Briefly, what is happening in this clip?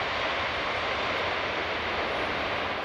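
Jet airliner engines heard across edited shots. First a Boeing 747-400's engines as it taxis close by, a loud steady rush.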